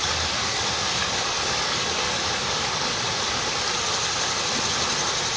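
Cicadas calling in one steady, unbroken buzzing drone with a fine rapid flutter in it.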